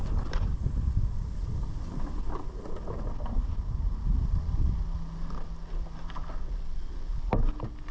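Mountain bike ridden over a dirt trail and wooden ramp and log features: steady tyre rumble and wind buffeting the camera's microphone, with scattered knocks from the bike and a sharp knock about seven and a half seconds in.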